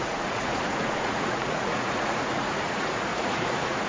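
Small mountain stream running over rocks: a steady, even rush of water.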